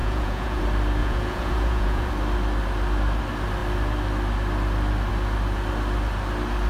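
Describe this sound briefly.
A Northern multiple-unit train running at a station, with a steady low engine drone throughout.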